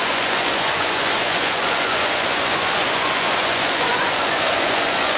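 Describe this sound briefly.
Steady rushing of a waterfall inside an indoor rainforest exhibit, with faint voices of visitors underneath.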